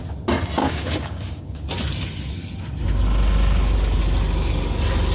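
A couple of clicks, then water running from the camp trailer's kitchen tap into a cooking pot, with a low steady hum joining about two and a half seconds in.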